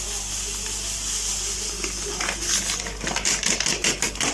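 Paper sachet crinkling and crackling as it is shaken out over a pot, a rapid run of sharp crackles in the second half, over a faint steady hiss.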